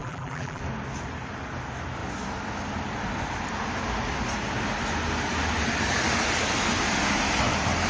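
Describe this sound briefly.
Road traffic: a car approaching and passing on the street.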